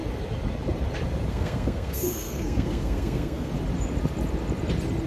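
A train running on the rails, heard from on board: a steady low rumble of wheels on track, with a brief high-pitched squeal about two seconds in and a steady hum coming in near the end.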